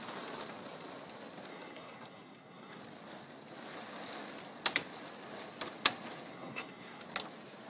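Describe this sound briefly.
Rain falling steadily, an even hiss.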